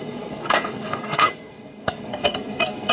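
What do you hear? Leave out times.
Scattered metal clanks of steel parts being handled on a steel welding table.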